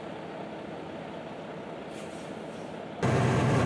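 Heavy truck's diesel engine running steadily, at first a quieter rumble; about three seconds in it cuts to much louder and deeper, heard inside the cab with the engine at about 1,300 RPM.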